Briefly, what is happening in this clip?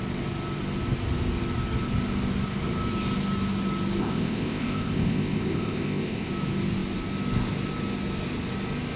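A V set double-deck electric multiple unit rolls slowly along the platform: a steady rumble with the even hum of its electrical equipment.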